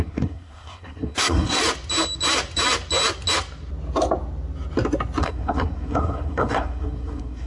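Steel fish tape scraping and clicking against the edge of a drywall cutout as it is pulled through, a quick run of rasping strokes starting about a second in and lasting about two seconds. After that come a few separate handling clicks over a low steady hum.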